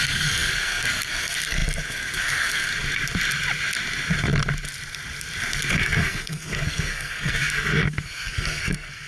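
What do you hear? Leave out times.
Sled sliding over deep snow behind a snowmobile: a steady rushing hiss of snow and wind with frequent knocks and jolts.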